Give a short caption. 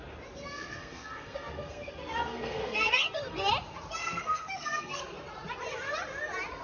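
Young children talking and calling out as they play, their high voices rising and falling.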